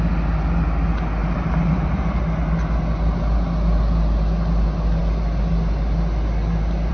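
Steady low mechanical hum and rumble, with a constant droning tone, dipping slightly near the end.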